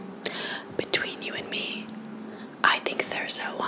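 A woman's whispered, soft-spoken speech.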